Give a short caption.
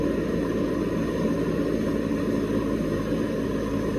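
JCB 3DX backhoe loader's diesel engine running under hydraulic load while the backhoe bucket scoops and throws river water over the machine, with water splashing.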